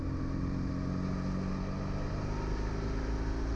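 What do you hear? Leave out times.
BMW R1150 GS boxer-twin engine running steadily under way.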